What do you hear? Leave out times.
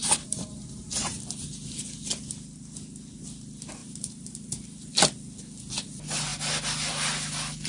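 Gloved hands kneading and shaping bread dough on a floured wooden board: soft, irregular pats, slaps and rubbing.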